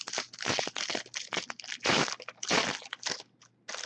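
Foil trading-card pack wrapper being torn open and crinkled by hand: a rapid run of crackling rustles, with two louder bursts a little past halfway.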